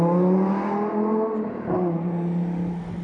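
Lamborghini Huracán's V10 engine accelerating hard away, its pitch climbing for about two seconds, then a gear change about two seconds in and steadier running after it.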